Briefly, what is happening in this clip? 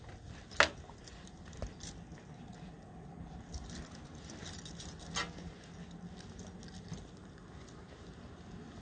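Keys jangling in bursts as a person walks across a carpeted room.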